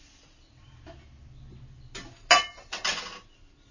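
Metal cookware clanking on a gas stove: one sharp loud clank about two seconds in, followed by a shorter rattle of metal on metal.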